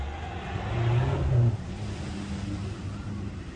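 A 4x4 pickup's engine accelerating as it drives into a flooded ford, swelling about a second in and dropping back to a steady run, with water splashing and rushing around the wheels.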